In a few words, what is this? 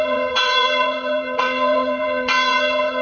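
church bell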